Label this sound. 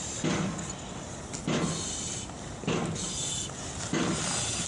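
SCBA breathing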